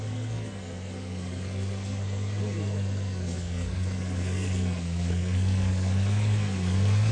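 Nissan Patrol Y61's engine running at low, steady revs as it crawls up a muddy track, its hum growing gradually louder as it comes closer.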